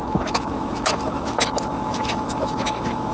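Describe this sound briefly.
Irregular light metallic clicks and ticks of an Allen wrench turning the screws that hold MDF waste-board strips to a CNC router bed, over a faint steady hum.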